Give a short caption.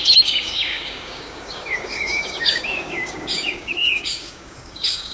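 Several small songbirds chirping and singing in dense, overlapping high-pitched phrases.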